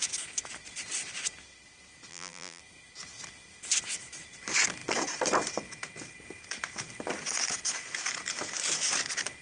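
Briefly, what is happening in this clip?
Irregular scratching and rustling of sketchbook paper being handled close to the microphone, in uneven bursts. Under it runs a faint, steady high-pitched whine.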